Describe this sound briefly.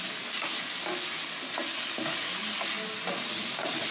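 Julienned vegetables sizzling in a stainless-steel skillet as a wooden spoon stirs and tosses them, with a steady hiss and irregular light knocks of the spoon against the pan.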